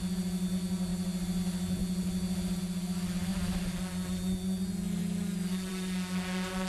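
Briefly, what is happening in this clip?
Quadcopter's electric motors and carbon-fibre propellers droning steadily, heard from on board, with one strong tone that wavers slightly a couple of times.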